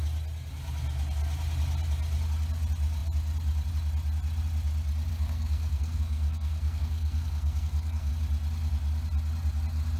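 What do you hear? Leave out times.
1988 Mustang GT's 5.0 L (302) small-block Ford V8 with a Trick Flow cam, idling steadily at about 1,200 rpm on its newly fitted Holley Terminator X EFI. The idle is set high for tuning, and the engine is not yet fully warmed up.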